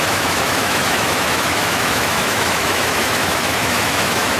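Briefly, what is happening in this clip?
Heavy rain and rushing floodwater on a flooded street: a steady, dense hiss with no let-up.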